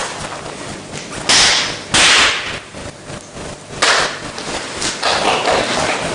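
Three short, sharp bursts of noise: two very loud ones about half a second apart near the start, then a softer third about two seconds later.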